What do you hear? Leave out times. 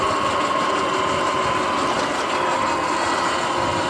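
Sur-Ron X electric dirt bike under way: the whine of its electric motor and drive, its pitch rising and falling gently with speed, over a steady rush of wind and tyre noise.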